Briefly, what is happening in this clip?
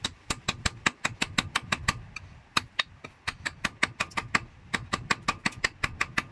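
Hammer tapping a small metal wedge into the eye of a hatchet head to fix it on its wooden handle.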